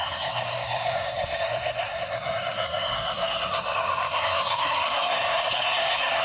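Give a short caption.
HO-scale model freight train, led by a Broadway Limited 4-8-2 Mountain steam locomotive, running on the layout's track.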